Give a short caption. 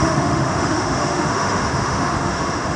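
Steady vehicle noise: an even rumble and rush that continues without breaks or any single loud event.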